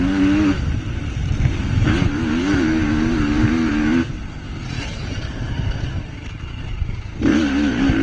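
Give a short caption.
Motocross bike engine heard close up from on the bike as it is ridden hard around a dirt track: the revs repeatedly climb and fall through the gears, with several brief throttle-off lulls between bursts.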